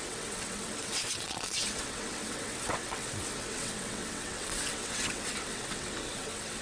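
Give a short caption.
Soft sounds of a book being annotated.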